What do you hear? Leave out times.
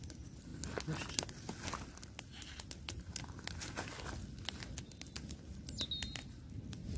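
Campfire of dry sticks crackling, with irregular sharp pops and snaps throughout.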